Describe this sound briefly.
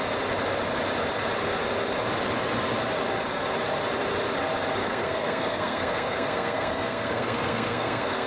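Drill press and dust-collection vacuum running while bowling balls are drilled.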